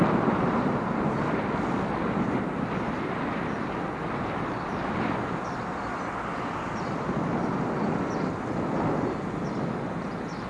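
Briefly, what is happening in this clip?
Steady outdoor road and traffic noise that swells and fades as vehicles pass.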